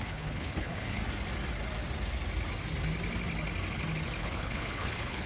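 A dump truck's diesel engine running steadily as the truck pulls slowly past close by.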